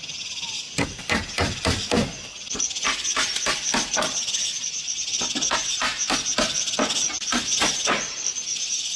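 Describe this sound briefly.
Claw hammer driving nails into wooden planks.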